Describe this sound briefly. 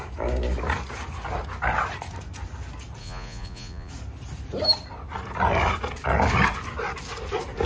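Two Rottweilers play-fighting and growling and barking at each other.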